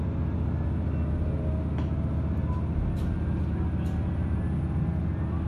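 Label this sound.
diesel railcar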